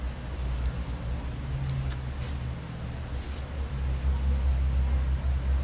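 A crochet hook and cotton string worked by hand: a few faint soft ticks and rustles over a steady low hum of room noise.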